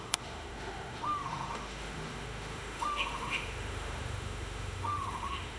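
A bird calling, one short trilled note repeated about every two seconds, four times. There is a sharp click about half a second in.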